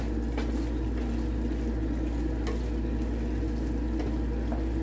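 Pork adobo sauce bubbling and sizzling in a stainless steel pan over low heat as it reduces, with a few faint clicks of a spoon against the pan. A steady low hum runs under it.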